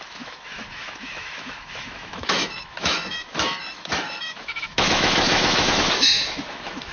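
Gunfire from a rifle: a run of about half a dozen separate sharp shots, then a loud continuous burst of noise lasting a little over a second, the loudest part.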